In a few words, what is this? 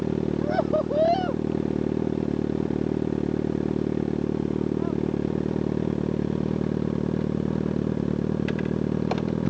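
motorcycle engine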